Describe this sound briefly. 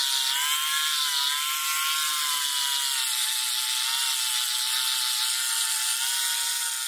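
Electric angle grinder with a sanding disc running against a rusty steel sword blade, sanding off the rust: a steady high whine with a hiss. The pitch sags briefly a few times as the disc bites.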